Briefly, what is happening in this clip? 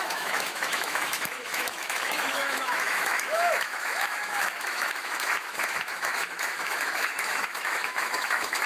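A large crowd applauding steadily, with voices mixed in.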